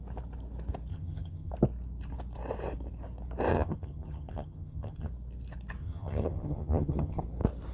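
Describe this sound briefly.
Close-miked eating: a person slurps soup and long strips of cooked green onion (yukgaejang) from a spoon.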